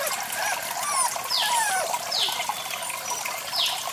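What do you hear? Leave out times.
Water trickling steadily from a clay-pot fountain into a shallow pool, with short high chirps and squeaks recurring over it.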